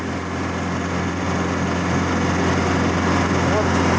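A vehicle's engine and drivetrain running steadily in fourth gear with the driven axle up on a jack stand, a constant even drone.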